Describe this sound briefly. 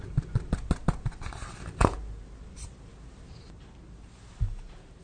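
A tool scraping and crumbling pressed eyeshadow out of a makeup palette.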